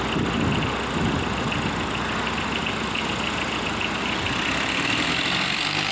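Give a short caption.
The automotive diesel engine of a Jodel D11-based light aircraft runs steadily at low power, turning its propeller in direct drive.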